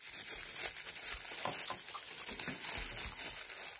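Close-up chewing and biting of toasted garlic bread spread with mashed avocado: irregular crackly crunches of the crust.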